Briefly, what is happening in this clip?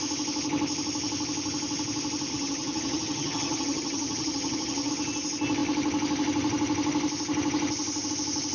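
Paint spray gun hissing steadily as it sprays, over the even drone of an air compressor running.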